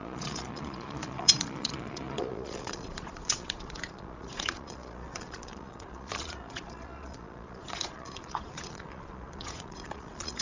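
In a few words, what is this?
slime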